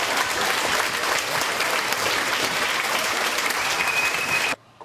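Audience applauding: dense, steady clapping from many hands that cuts off suddenly about four and a half seconds in.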